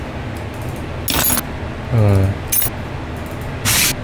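Home-recorded foley samples for a beat, played back one after another as short separate clips: a jangle of keys about a second in, a brief low hum, a click, then a cardboard sample near the end.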